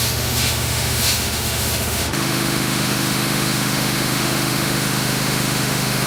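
Wood-Mizer LT portable bandsaw mill running, its engine and band blade sawing through a log. About two and a half seconds in, the sound changes abruptly to a steadier engine tone, and it cuts off suddenly near the end.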